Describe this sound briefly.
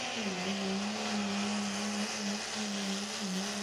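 Modified diesel pickup truck's engine running at high, steady revs under full load as it pulls a weight sled at a truck pull.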